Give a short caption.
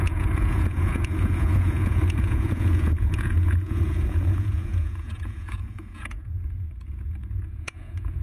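Steady wind buffeting and tyre-on-asphalt road noise from a moving bicycle, a heavy low rumble on a seat-post-mounted GoPro Hero 2's microphone.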